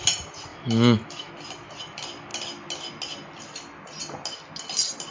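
Metal spoon clinking lightly against dishes and glassware, a string of small clinks at roughly two a second. A short vocal sound comes about a second in.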